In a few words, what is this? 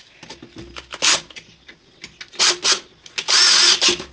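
cordless drill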